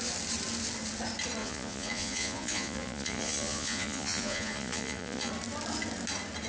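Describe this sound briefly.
Food sizzling on a steel teppanyaki griddle, with metal spatulas repeatedly clicking and scraping on the hot plate.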